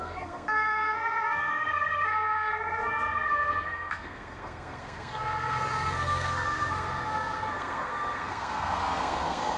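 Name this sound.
siren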